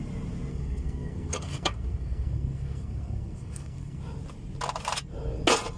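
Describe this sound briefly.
Small metal brake parts clinking and rattling against a metal pan as they are handled. A couple of faint clicks come first.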